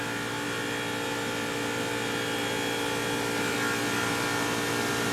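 Water source heat pump running in cooling mode: a steady mechanical hum with several steady tones, growing gradually a little louder.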